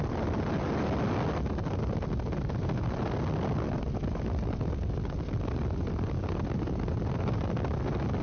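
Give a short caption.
Helicopter engine and rotor noise heard from inside the cabin in flight: a loud, steady drone.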